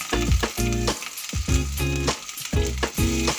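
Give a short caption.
Egg sizzling and crackling in hot oil in an iron karahi, with a metal spatula stirring and scraping through it.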